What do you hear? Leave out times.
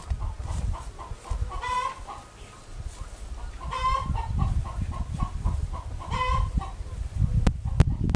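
Chickens clucking.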